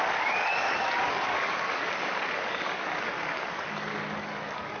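Large theatre audience applauding and cheering, the applause slowly dying away.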